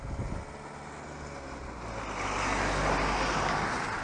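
A van driving past on a nearby road: engine and tyre noise swells to a peak about three seconds in, then fades away.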